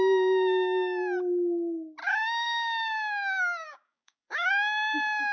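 Young Australian Shepherd puppy howling: three high, drawn-out howls with short breaks between them, each sliding down in pitch as it ends. The first howl rides over a deeper, steady howl that stops about one and a half seconds in.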